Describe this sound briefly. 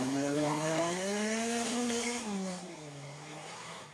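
Small rally cars, among them a Peugeot 106, driven hard past one after another, their engines revving up and dropping back over and over through gear changes and braking.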